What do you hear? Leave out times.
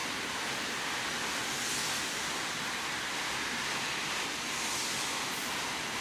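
Two Tokaido Shinkansen bullet trains passing non-stop through a station on a sharp curve, held to about 185 km/h, each a loud rush of air and wheel noise.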